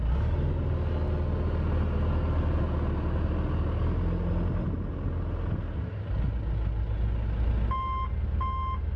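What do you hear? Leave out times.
John Deere 310SG backhoe's four-cylinder turbo diesel running.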